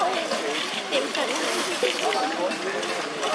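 Several people talking at once in the background, the voices overlapping and not close to the microphone.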